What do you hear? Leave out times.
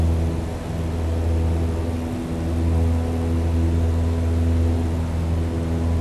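Twin-engine turboprop airliner (ATR 72) on the runway, its propellers giving a steady low drone with a few steady higher tones.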